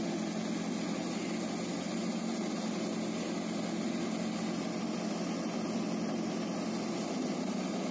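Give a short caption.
Tractor-driven wheat thresher running steadily under load, the drone of its threshing drum and blower mixed with the tractor engine's hum as sheaves are fed through it.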